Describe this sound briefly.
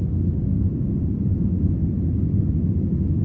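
Jet airliner cabin noise during the climb after takeoff: a steady low rumble of engines and rushing air, heard from inside the cabin.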